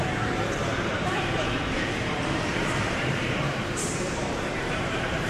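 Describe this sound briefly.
Indistinct voices talking over a steady city hum in an open urban plaza, with a few brief scuffs.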